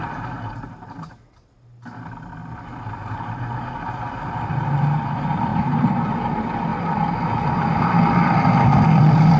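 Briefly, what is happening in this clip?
A 1948 American Flyer No. 350 Royal Blue S-gauge steam locomotive, freshly cleaned and lubricated, running on the track with its cars: a steady motor hum and wheel rumble that swells as the train passes and falls away again.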